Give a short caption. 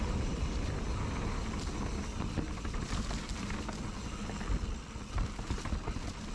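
Mountain bike riding over a dirt trail, heard through an action camera's microphone: a steady rush and rumble of wind and tyre noise, with scattered knocks and rattles from the bike.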